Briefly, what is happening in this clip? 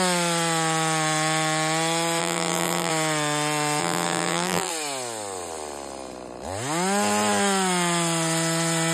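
Holzfforma G180 two-stroke chainsaw, a Stihl MS 180 clone, running at full throttle through a series of crosscuts in logs.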